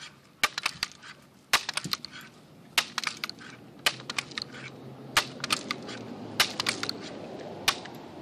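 Multi-pump BB air rifle being pumped up by hand: about seven pump strokes, each ending in a sharp clack roughly every second and a bit, with smaller clicks and rustling between.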